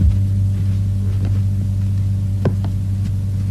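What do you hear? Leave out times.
A steady low droning hum.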